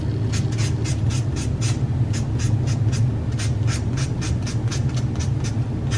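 Nail buffer block rubbed back and forth over fingernails in quick scratchy strokes, about four or five a second, with a couple of short pauses. This buffs the natural nails before press-on nails are glued on. A steady low hum runs underneath.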